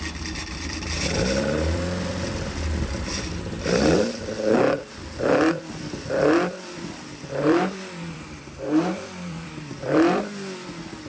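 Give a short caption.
Freshly built 1200 four-cylinder race engine on twin 45mm Dellorto carburettors, running off load on the dyno.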